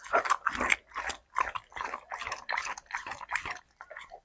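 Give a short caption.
A dog biting and chewing raw meat taken from a gloved hand: irregular wet chomps and smacks in runs.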